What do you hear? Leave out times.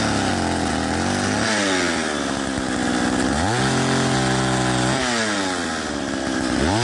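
Old Jonsered 80 two-stroke chainsaw revved over and over.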